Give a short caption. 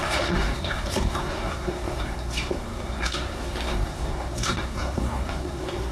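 Close-up biting and chewing of crunchy fried red snapper.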